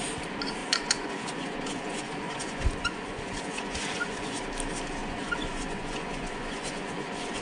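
Light clicks and taps of small metal parts being handled as the pad retaining pin is fitted into a motorcycle's front brake caliper, with one dull knock about two and a half seconds in, over a steady background hum.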